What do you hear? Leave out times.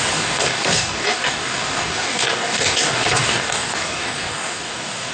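Footsteps and knocking at a wooden-framed glass door.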